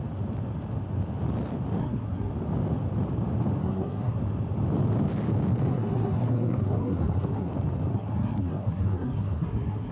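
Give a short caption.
Steady wind rush on a helmet-mounted camera's microphone while riding a BMW R 1250 GS Adventure motorcycle on a gravel road.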